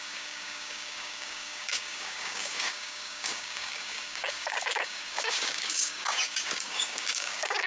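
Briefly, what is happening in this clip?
Small hand tools working on a model truck's metal chassis: scattered clicks, taps and short scrapes of a screwdriver and nut driver on screws and nuts.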